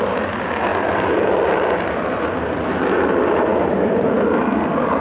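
Panavia Tornado IDS's twin RB199 turbofans at full afterburner on the takeoff roll: a loud, steady jet noise full of crackling.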